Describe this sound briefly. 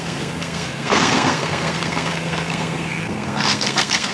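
Crinkling and rustling of a large woven polypropylene bulk bag and its plastic liner being pulled open and handled, in a long run of irregular crackles.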